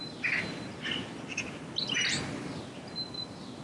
Calm Place: Birds Singing at Beytepe Campus Ankara,Turkey
Recorded at morning time in Hacettepe University, Beytepe Campus. Ankara, Turkey. Recorded with Electron i5 condenser mic via using by 2010 Mid Macbook Pro i7, Adobe Premiere Pro CS6.